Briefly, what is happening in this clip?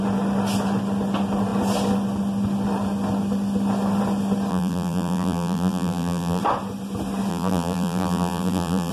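Steady hum from a running kitchen appliance.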